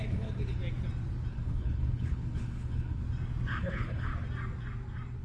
Old Abilene Town, near 215 SE 5th St, Abilene, KS, USA - Old Abilene Town Gunfight (Intro)
*Caution: Loud sound at 1:27* Actors, portraying Wild Bill Hickok and others, begin their western gunfight show with a safety speech. An aluminum can is shot to demonstrate the danger posed by a blank cartridge. The diesel engine used by the Abilene & Smoky Valley Railroad maneuvers in the background. Stereo mics (Audiotalaia-Primo ECM 172), recorded via Olympus LS-10.
27 August 2017, ~16:00